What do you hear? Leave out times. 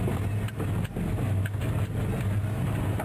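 A 4x4 truck's engine running steadily as it drives over a rough off-road trail, with frequent short knocks and rattles from the bumps.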